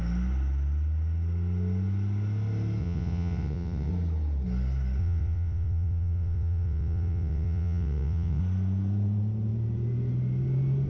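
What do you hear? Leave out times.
A Cummins 24-valve inline-six turbo diesel, swapped into an old Ford pickup, is running out through twin straight exhaust stacks while the truck drives.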